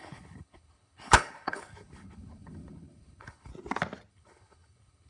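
Sharp clicks and knocks of a coin presentation box being handled and opened on a wooden floor. One loud snap comes about a second in, then lighter clicks, a soft rustle, and a cluster of clicks just before the end.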